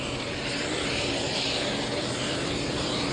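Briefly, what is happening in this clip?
Engine of a 950 kg modified tractor puller running flat out at extremely high revs as it drags the weight sled.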